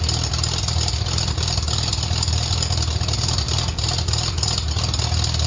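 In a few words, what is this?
aircraft engine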